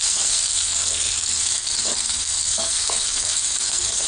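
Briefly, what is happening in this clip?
Chopped onion and green chillies sizzling in hot oil in a non-stick pan with a steady hiss, stirred with a wooden spatula that gives short scrapes and taps against the pan: onions sautéing.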